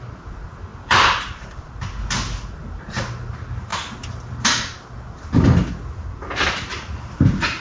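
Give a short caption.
Irregular knocks, clunks and thumps of things being handled and set down, about a dozen in all.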